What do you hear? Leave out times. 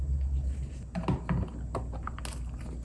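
Plastic food-storage containers and packaging being handled: a plastic bag crinkling, light taps and clicks as tubs are set down and lids pressed on. The sounds come as scattered soft clicks and short rustles.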